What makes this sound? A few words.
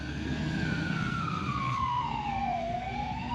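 fire engine siren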